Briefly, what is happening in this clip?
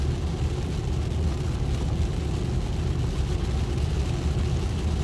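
Steady noise inside a car's cabin at highway speed on a rain-soaked road: a low rumble from the engine and road, with a hiss from the tyres on wet pavement and rain on the car.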